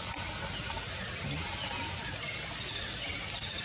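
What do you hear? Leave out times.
Outdoor forest ambience.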